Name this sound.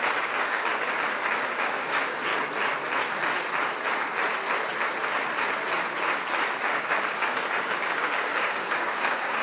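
applause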